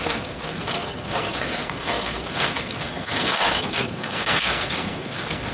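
Plastic wrap crinkling and crackling as it is stretched and pressed tight over the rim of a glass bowl, in irregular rustles, loudest about three and a half seconds in.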